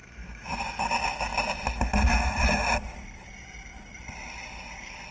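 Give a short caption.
Radio-controlled rock crawlers driving over rocks: a faint electric motor and gear whine with tyres scraping and grinding on rock.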